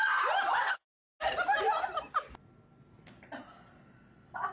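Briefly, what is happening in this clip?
People laughing.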